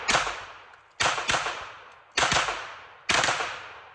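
Century Arms Draco 9mm pistol with a binary trigger firing shots in quick pairs, one on the pull and one on the release, about one pair a second. Each shot is a sharp crack that trails off in echo.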